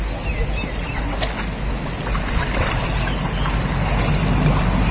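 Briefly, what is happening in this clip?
Shallow pond water sloshing and splashing as legs wade through it and a bamboo-framed push net is shoved along under the surface, growing steadily louder.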